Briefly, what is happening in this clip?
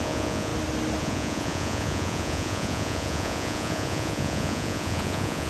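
Steady rush of an indoor waterfall pouring into a pool, with a few faint held tones underneath.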